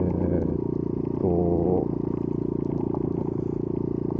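Honda Monkey Z50J's small four-stroke single-cylinder engine running steadily while the bike rolls along a gravel track, with light clatter and scraping over the rough surface.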